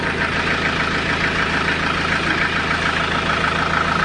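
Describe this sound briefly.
Stationary diesel engine driving a sawmill, running steadily at a constant speed with a fast, even clatter.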